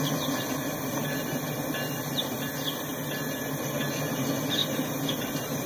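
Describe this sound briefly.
Freight train with diesel locomotives rolling past, a steady rumble of wheels on rail and engines, with faint, scattered wheel squeals.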